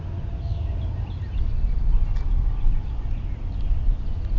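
Low wind rumble on the microphone, growing louder about one and a half seconds in, with faint bird chirps in the background.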